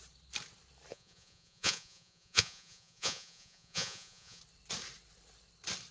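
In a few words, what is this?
machete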